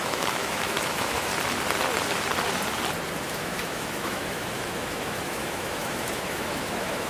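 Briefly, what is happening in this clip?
Steady rain falling.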